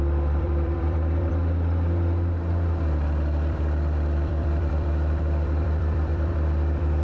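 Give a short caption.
Fendt Favorit 818 tractor engine running loud.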